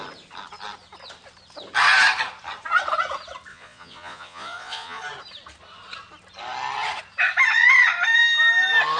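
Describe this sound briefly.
Domestic hens clucking in short, scattered calls.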